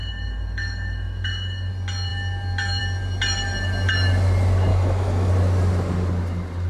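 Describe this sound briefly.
MBTA commuter train approaching.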